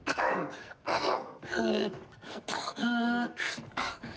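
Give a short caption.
A man coughing and gasping for breath over and over, with short strained, choking sounds, as if he cannot breathe.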